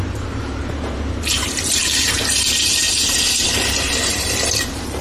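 Tap water pouring into a pressure cooker pot over potatoes, starting about one and a half seconds in and stopping shortly before the end. A single knock right at the start.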